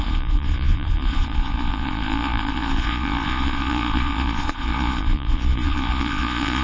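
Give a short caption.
Enduro dirt bike engine running on a trail ride, the revs rising and falling with the throttle.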